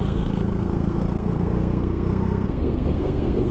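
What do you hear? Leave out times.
Go-kart engine running hard, heard from onboard the kart.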